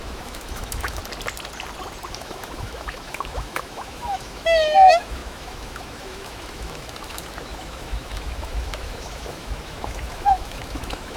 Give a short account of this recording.
a couple of friendly black swans playing about and wailing